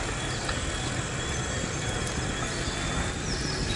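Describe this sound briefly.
Steady low rush of wind on the microphone and tyre noise on asphalt from an electric bike riding along a road.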